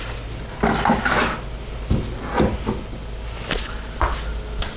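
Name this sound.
handling noise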